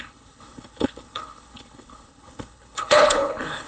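Drinking through a water bottle's straw: quiet sips with a few soft clicks, then a sudden loud mouth sound a little over two and a half seconds in that fades within about half a second.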